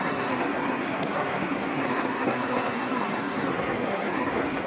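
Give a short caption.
Steady rushing noise of water and wind.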